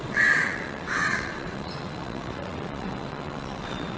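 A bird calling twice in quick succession: two short, harsh calls well under a second apart.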